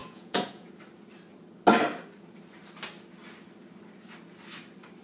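A few sharp clinks and knocks of small objects against a dish on the table. The loudest comes about one and a half seconds in and rings briefly, followed by fainter taps.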